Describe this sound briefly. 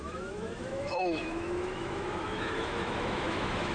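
Tesla Model S P85D's dual electric motors whining under a full-power Insane-mode launch, the pitch climbing steadily as speed builds, with road and tyre noise rising underneath, heard from inside the cabin.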